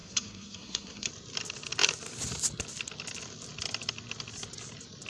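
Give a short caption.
Low rumble.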